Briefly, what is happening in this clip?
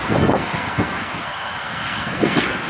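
Boeing 737-800's CFM56-7B turbofan engines running at takeoff power as the jet accelerates down the runway: a steady rushing jet noise.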